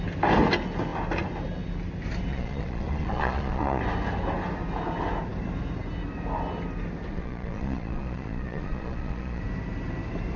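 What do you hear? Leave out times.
Forklift engine running steadily while it moves a large steel plate on its forks.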